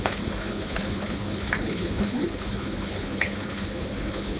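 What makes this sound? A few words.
frying onions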